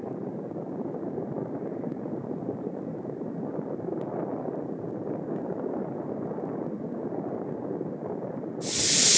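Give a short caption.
A steady, muffled background rush with no distinct events, dull and without any high end.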